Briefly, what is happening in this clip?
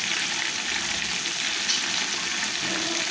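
Battered chicken pieces deep-frying in hot oil in a stainless steel pan: a steady sizzle with a few small clicks.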